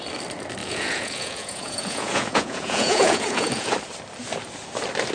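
Close rustling and crinkling of nylon tent fabric with scattered small clicks, as a dog shifts about on the tent floor and is petted.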